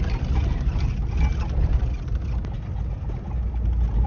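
Camper van driving on a sand and dirt track, heard from inside the cabin: a steady low rumble of engine and tyres with scattered rattling clicks.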